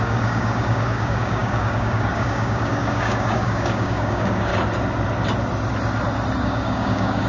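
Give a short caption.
Sumitomo hydraulic excavator's diesel engine running steadily as the machine works through a muddy rice paddy.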